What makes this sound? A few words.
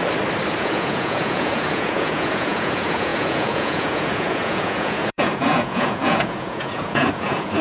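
hand saw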